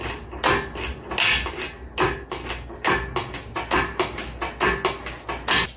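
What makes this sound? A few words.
engine hoist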